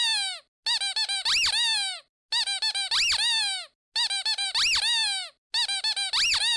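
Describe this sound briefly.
Rubber balloon squeaking, looped as a ringtone.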